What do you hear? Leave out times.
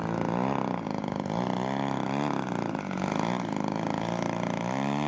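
Large radio-controlled airplane in flight.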